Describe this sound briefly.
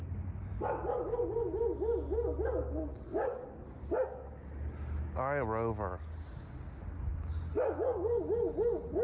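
A dog barking over and over in four bouts of several quick barks, with a few single barks in between.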